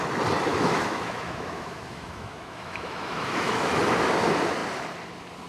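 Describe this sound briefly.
Small sea waves breaking and washing up a sandy shore at the water's edge.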